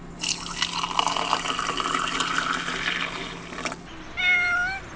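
Liquid being poured into a container, a steady pour lasting about three and a half seconds, followed by a single short cat meow.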